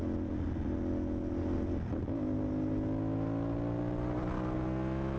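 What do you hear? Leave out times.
CFMOTO 450NK's 270° parallel-twin engine through an SC Project dual aftermarket exhaust, ridden through the gears.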